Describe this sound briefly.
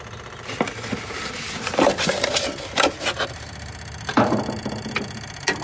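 Hands handling the white plastic fuel filter and fuel line of an electric fuel pump setup.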